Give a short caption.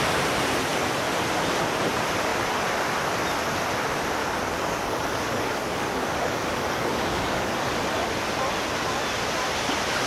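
Sea surf.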